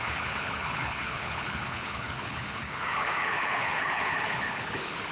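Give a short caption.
Hornby 00 gauge model trains running on the layout's track.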